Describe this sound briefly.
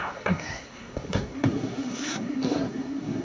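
Scattered light taps and knocks of a toddler's hands on a tabletop and the pages of a picture book.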